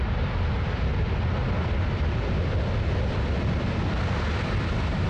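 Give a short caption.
Boeing 747-8 freighter's four GEnx turbofan engines running at high power as the jet rolls down the runway.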